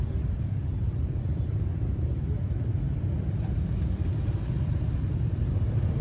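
Many motor scooters idling together in a dense pack, a steady low engine rumble that swells slightly near the end.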